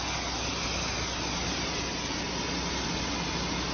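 A high-pressure water jet from a fire monitor rushes and hisses steadily as it sprays a training tower. A fire engine's pump runs underneath as a low, constant hum.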